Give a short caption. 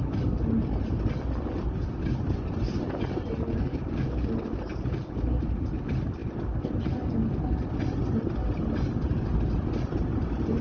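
Steady road and wind noise in a car travelling at highway speed, mostly a low rumble.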